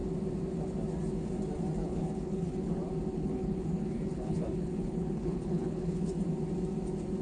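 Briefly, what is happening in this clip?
Inside a jet airliner's cabin during taxi: the engines give a steady drone with a held tone, with faint passenger voices.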